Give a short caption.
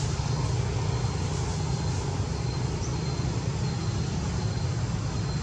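Outdoor ambience: a steady low rumble throughout, with faint, short high chirps scattered through it.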